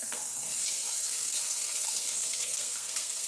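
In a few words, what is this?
frying food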